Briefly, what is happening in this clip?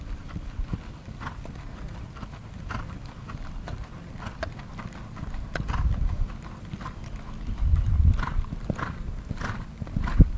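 Hoofbeats of a Gypsy horse trotting on a sand arena.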